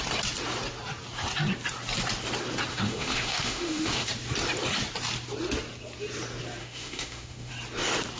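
Two dogs play-wrestling: scuffling with short dog noises and scattered clicks and knocks, the loudest about halfway through. It quietens in the last few seconds.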